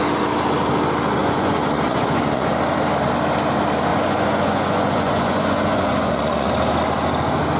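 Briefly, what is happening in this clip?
Zetor Crystal 12145's six-cylinder diesel engine running steadily under load, pulling a cultivator through the soil.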